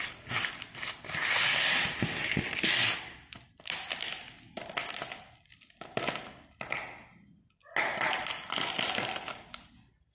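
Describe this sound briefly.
Broken slate pencil pieces clattering and clicking against each other and a plastic tub as they are handled, in bursts of sharp knocks with short pauses.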